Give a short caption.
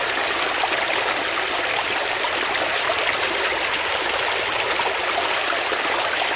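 Water of a shallow rocky stream running and splashing over stones: a steady, unbroken rush with little low rumble.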